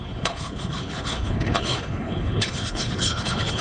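Steel spatula scraping in a series of irregular strokes across a flat tawa griddle, with butter and egg sizzling underneath.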